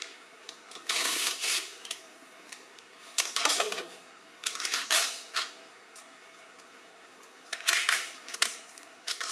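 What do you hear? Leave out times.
Socket wrench ratchet clicking in repeated short runs with pauses between them, backing out the engine's crankcase side-cover bolts.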